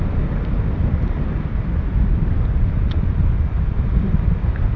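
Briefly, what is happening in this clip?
Wind rushing over a camera microphone during a tandem paraglider flight: a steady, deep buffeting rumble.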